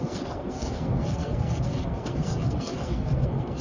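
Trading cards being leafed through by hand: faint, soft rustling and light ticks of card sliding over card.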